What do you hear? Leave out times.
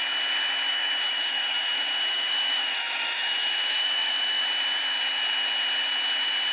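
Hougen HMD130 magnetic drill's motor running under load while its annular cutter bores through steel tube, a steady high whine with cutting noise.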